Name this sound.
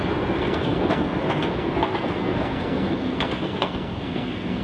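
diesel train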